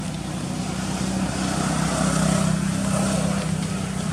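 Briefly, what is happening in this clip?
Engine of a passing motor vehicle.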